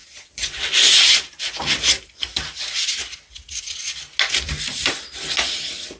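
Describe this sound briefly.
Colored paper rustling as hands fold a long strip in half lengthwise and slide along it to press the crease, in irregular swishes and rubs.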